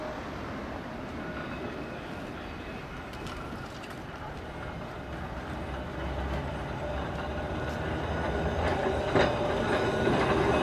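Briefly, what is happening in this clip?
Blackpool double-deck tram running past on the rails, its wheels giving a steady squealing whine over a low rumble.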